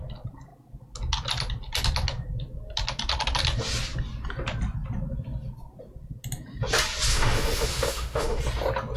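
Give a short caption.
Computer keyboard typing in several quick bursts of rapid key clicks with short pauses between.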